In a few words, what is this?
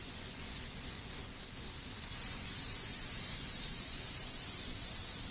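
spray gun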